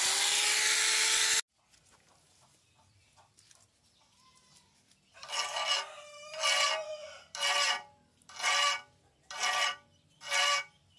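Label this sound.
file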